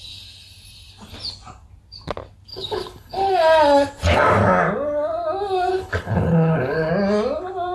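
A dog whining and grumbling in play, with wavering drawn-out vocal sounds and one sharp bark about four seconds in.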